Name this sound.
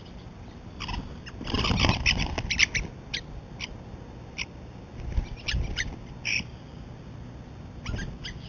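starling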